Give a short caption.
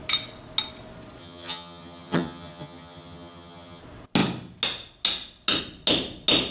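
Hammer striking a metal core-sampling tool into a wall to take a core sample for asbestos testing: a few scattered knocks.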